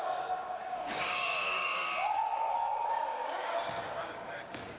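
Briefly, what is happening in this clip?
Basketball bouncing on a hardwood gym floor during play, echoing in a large hall, over voices and held pitched tones.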